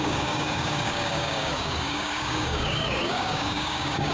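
Power drill running under load while boring a pilot hole for a lag screw into the wall, its motor pitch wavering slightly as it cuts.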